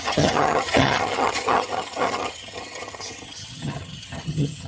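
Oxy-acetylene gas welding torch flame hissing and rushing against the steel in uneven surges. It gets quieter after a couple of seconds, with a few low pops about four seconds in, and cuts off just before the end.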